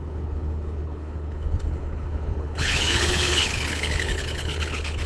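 Corded electric drill switched on about three seconds in, spinning a square canvas fixed to its chuck. Its whine rises briefly, then falls slowly as the level eases off.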